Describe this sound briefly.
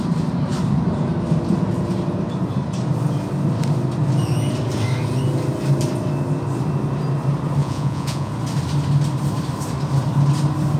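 Amsterdam GVB tram running along its track, heard from inside the car: a steady low rumble from the wheels and running gear, with a faint constant whine and a few light clicks.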